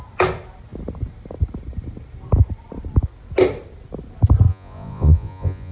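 Machete striking a coconut to cut it open: two sharp, ringing strikes about three seconds apart, with softer dull thuds between and after them.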